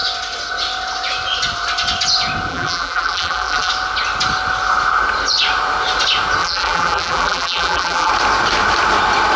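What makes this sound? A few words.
birds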